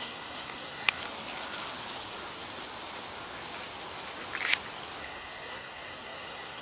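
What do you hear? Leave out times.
Steady hiss of rain.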